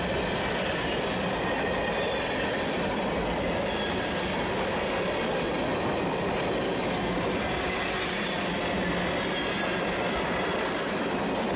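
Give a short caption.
Freight cars of a BNSF mixed freight train rolling past close by: a steady, loud rolling noise of steel wheels on the rails, with faint high-pitched wheel squeal over it.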